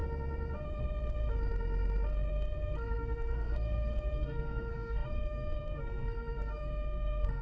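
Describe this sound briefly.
German two-tone emergency siren (Martinshorn) sounding continuously on the vehicle during a blue-light run.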